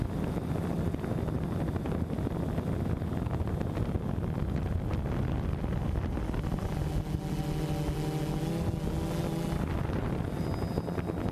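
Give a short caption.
DJI Phantom 2 quadcopter's electric motors and propellers buzzing, recorded close up by the GoPro on board, the pitch shifting several times as the motors change speed, with wind on the microphone.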